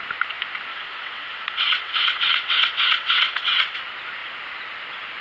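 Airsoft gun firing a quick string of about nine shots, some four a second, lasting about two seconds.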